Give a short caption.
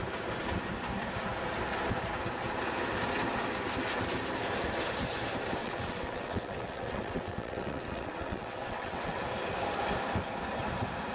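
Prussian P8 steam locomotive 638.1301 running with its train of carriages.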